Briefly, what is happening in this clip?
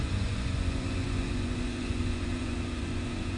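Sea-Doo Spark jet ski engine running at speed, its pitch falling and rising several times as the throttle is eased and opened again, over a steady rush of water.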